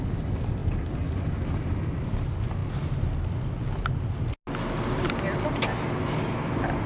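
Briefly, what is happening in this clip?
Steady low road and engine noise heard from inside a moving car.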